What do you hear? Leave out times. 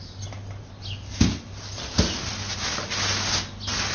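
Metal tongs clicking against a steel colander of cut potatoes, a few separate clicks.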